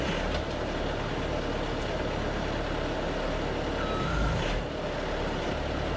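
Skid loader engine running steadily, with two brief high squeaks about four seconds apart.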